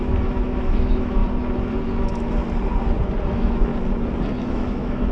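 Electric mountain bike being ridden along a road: a steady hum from the bike's drive under a rumble of wind on the microphone.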